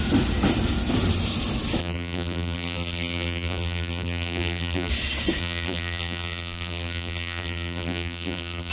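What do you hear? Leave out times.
Loaded freight wagons rolling past close by, their wheels clacking over the rail joints in rapid irregular knocks.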